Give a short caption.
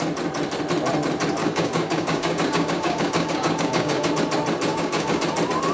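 Computerized embroidery machine stitching a test design, its needle going in a fast, even rattle of strokes. It is running smoothly.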